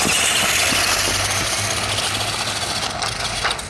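Small electric toy RC truck driving away across asphalt: its motor whir and tyre noise fade steadily, with a few faint clicks.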